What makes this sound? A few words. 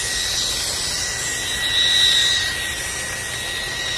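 RC boat motor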